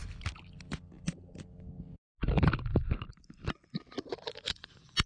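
Low wind rumble on the microphone with scattered knocks and scrapes as an angler moves against a bass boat's gunwale and deck. After a brief break about two seconds in comes a loud scraping clatter, then a string of sharp clicks.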